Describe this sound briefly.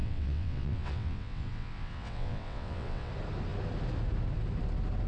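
Ride noise inside a moving road vehicle: a steady low engine and road rumble, with three sharp knocks or rattles spread through it.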